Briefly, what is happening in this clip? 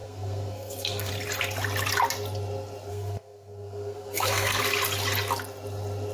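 Warm milk poured from a glass tumbler into a glass mixing bowl, splashing into the growing pool.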